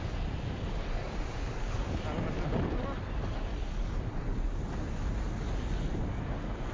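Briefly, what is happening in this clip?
Heavy wind buffeting on the microphone of a camera carried by a skier going downhill, with the steady hiss and scrape of skis on packed snow under it, surging with the turns.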